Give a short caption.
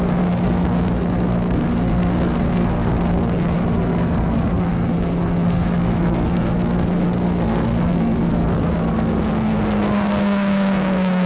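Kawasaki Ninja parallel-twin motorcycle engine running at a steady cruising pace under heavy wind noise.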